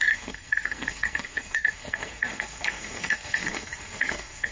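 Cattle chewing and tearing freshly cut Ruzi grass: irregular crisp crunches, several a second.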